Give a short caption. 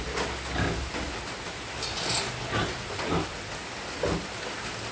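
Piglets grunting and shuffling in their pen.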